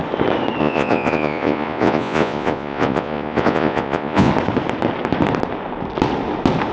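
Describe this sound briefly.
Many fireworks and firecrackers going off at once: a dense, unbroken run of bangs, pops and crackles.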